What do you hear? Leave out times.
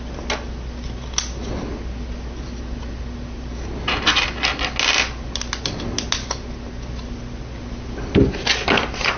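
Plastic Lego bricks clicking and clattering as pieces are picked from a loose pile on a table and pressed onto a build.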